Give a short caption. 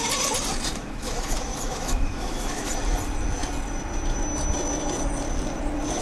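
Electric motor and geartrain of a radio-controlled scale rock crawler whining steadily as it creeps over rock, with a thin high whine above it and a few small knocks from the chassis and tyres on the rock.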